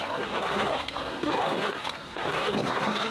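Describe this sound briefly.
Shallow muddy pond water splashing and sloshing as people wade through it and sweep hand nets to catch carp. The splashing is continuous.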